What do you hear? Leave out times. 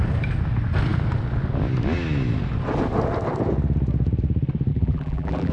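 Dirt bike engine running under way on a gravel trail, with tyres crunching on loose stones.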